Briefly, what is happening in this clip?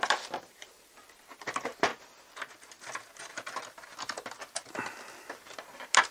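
Plastic clicks and creaks as the rear housing of a BenQ LCD monitor is worked loose from its snap clips by hand: a scattering of short, sharp clicks at uneven intervals.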